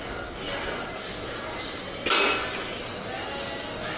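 A single sharp metallic clank of gym weights striking metal about two seconds in, ringing briefly before dying away, over steady gym room noise.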